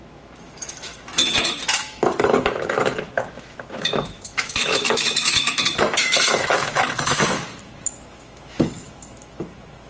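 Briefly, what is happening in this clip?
Steel chain rattling and clinking as it is handled, in bursts of dense metallic jangling.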